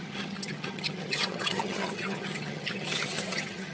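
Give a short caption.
Close-up eating sounds: chewing and mouth noises from people eating poke bowls, with scattered small clicks of chopsticks against plates. A steady low hum runs underneath.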